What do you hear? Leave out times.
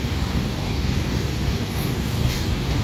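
Freight train cars rolling past.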